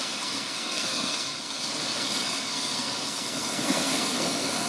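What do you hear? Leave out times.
Eurocopter EC135 air-ambulance helicopter running on the ground with its main rotor turning: a steady turbine whine and rotor noise as it warms up for take-off.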